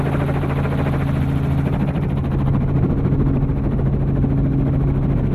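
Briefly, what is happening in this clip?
Helicopter engine and rotor heard from inside the cabin.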